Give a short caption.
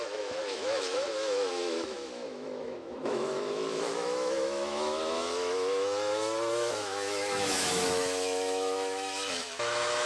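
Wolf GB08 Thunder sport-prototype race car at full racing speed. Its engine revs high, the pitch climbing through quick upshifts and dropping on braking for corners. The sound jumps abruptly a few times where separate passes are cut together.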